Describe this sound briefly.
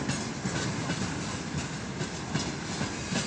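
Tank cars of a long freight train rolling past, wheels clattering rhythmically over rail joints with a steady rumble.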